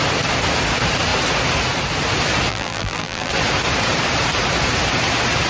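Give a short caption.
Heavy rain pouring steadily onto a wooden deck and leafy trees, an even hiss.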